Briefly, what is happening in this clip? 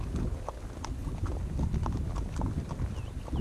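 Hooves of Icelandic horses clip-clopping on a dirt track, heard from the saddle, as a steady run of irregular hoofbeats over a low rumble.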